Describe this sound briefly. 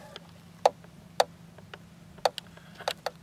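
About ten light, sharp clicks at irregular intervals.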